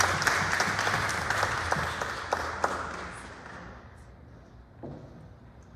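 Congregation applauding in a large stone church, the clapping thinning and dying away by about three and a half seconds in. A single sharp knock near the end.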